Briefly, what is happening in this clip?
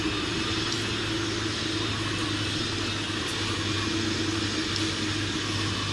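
Steady background hum: a constant low drone with a faint high hiss over it, unchanging throughout.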